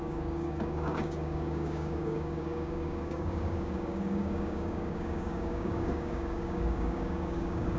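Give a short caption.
Tokyo Monorail Series 1000 car, a Hitachi train with resistor control, running.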